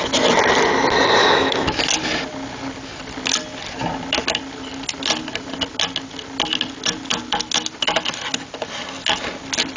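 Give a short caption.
Small plastic Bakugan ball toys handled close up: irregular clicks and taps of hard plastic pieces.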